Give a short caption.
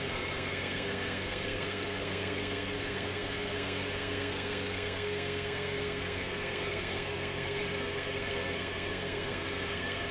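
Can-Am Maverick X3 side-by-side running at steady highway speed, its turbocharged three-cylinder engine droning evenly under wind and road noise.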